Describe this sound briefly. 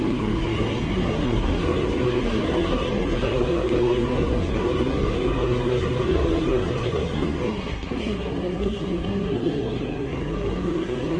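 Go-kart engine heard on board, running hard around the track.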